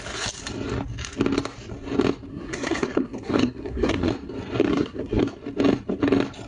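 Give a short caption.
A person chewing mouthfuls of crunchy freezer frost: a dense, continuous run of crunches and crackles, with a few louder bursts.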